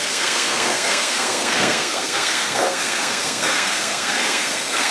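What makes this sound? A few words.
steam locomotive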